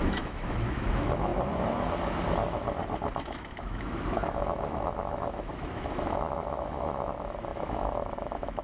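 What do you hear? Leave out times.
A 4x4's engine revving while it crawls over a rutted, muddy trail.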